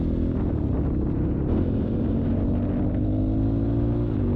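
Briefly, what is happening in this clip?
Bored-up Honda CRF single-cylinder trail bike accelerating on the road.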